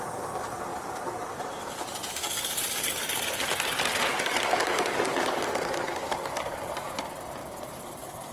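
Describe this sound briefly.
G scale live steam locomotive hauling wagons along garden track: a steady run of small wheel clicks over the rail joints.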